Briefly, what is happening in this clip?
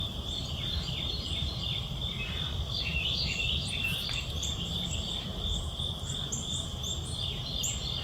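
Night insects trill steadily in a fast, even pulse, with many shorter chirps over a low, steady background rumble.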